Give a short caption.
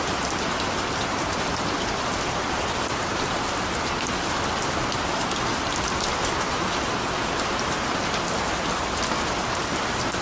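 Steady hiss of rain with scattered faint ticks of drops.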